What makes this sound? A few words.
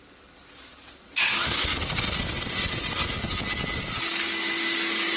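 vacuum cleaner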